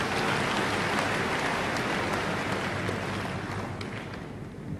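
Congregation applauding; the clapping is strongest at the start and dies away about four seconds in.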